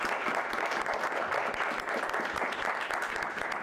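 Audience applauding, many people clapping steadily at the end of a talk.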